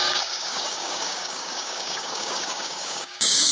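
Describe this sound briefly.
Flow waterjet's high-pressure stream, turned down to 20,000 psi, hissing as it cuts through a pumpkin, with water spraying and splashing in the catch tank.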